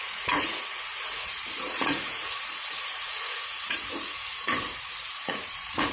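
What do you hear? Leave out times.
Vegetables frying in hot oil in a pressure cooker, giving a steady sizzling hiss.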